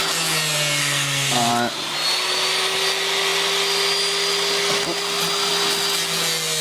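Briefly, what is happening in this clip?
Angle grinder cutting through a dirt bike's drive chain: a loud, continuous whine with a grinding hiss.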